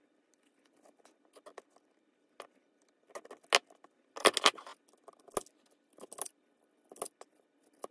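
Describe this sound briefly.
Handling noise of craft work: irregular small clicks, taps and rustles as fabric ribbon is tied onto a pegboard wreath form and hand tools such as pliers are picked up and put down on a cutting mat, over a faint steady hum.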